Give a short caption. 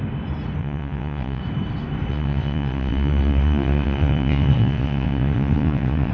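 CAF low-floor light rail tram rolling past at close range.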